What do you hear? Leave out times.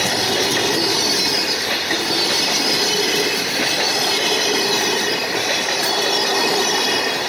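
Container freight train hauled by a JR Freight EF510 electric locomotive passing close at speed.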